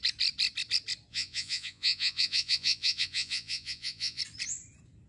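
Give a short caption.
Female prenjak sawah, a prinia, giving its long 'klik' rattle.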